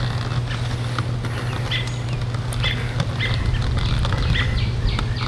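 Steady low hum of a honey bee colony over an open hive, with a scatter of short, high ticks and chirps that come more often in the second half.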